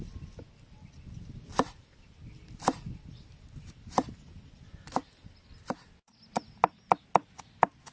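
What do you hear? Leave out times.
Cleaver chopping peeled garlic cloves on a wooden chopping board.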